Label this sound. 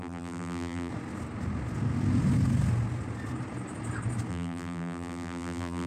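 rumble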